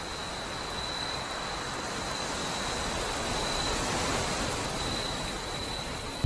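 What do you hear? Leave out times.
Steady hiss with a thin, steady high tone.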